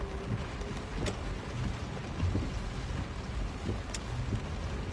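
Steady low rumble of a car heard from inside the cabin, with rain on the car adding an even hiss and a few sharp ticks.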